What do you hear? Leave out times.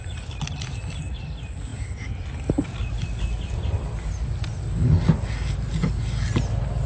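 Outdoor rural ambience.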